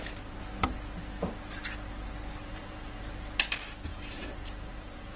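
Light clicks and ticks of a small metal SIM card tray and memory card being handled by fingers, several separate clicks, the sharpest about three seconds in.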